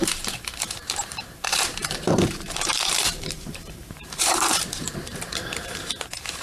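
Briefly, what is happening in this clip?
Foil trading-card pack wrapper being ripped open and crinkled by hand. It comes in several short bursts of tearing.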